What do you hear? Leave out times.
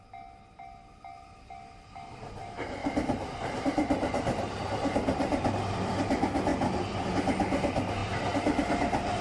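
Japanese level-crossing warning bell ringing in a steady repeating clang while E235 series Yamanote Line electric trains pass.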